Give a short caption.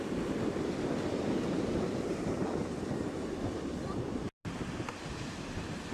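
Wind buffeting the microphone over the wash of small waves breaking on the shore.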